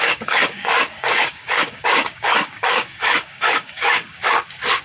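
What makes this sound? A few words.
spoon scraping wok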